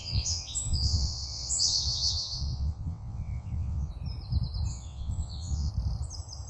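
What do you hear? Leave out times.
Garden songbirds singing, with quick trilled phrases repeating throughout, over a steady low rumble.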